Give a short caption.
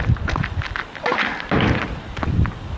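Tennis rally against a practice wall: the ball cracks off the racket strings, smacks the wall and bounces on the hard court in a quick run of sharp knocks.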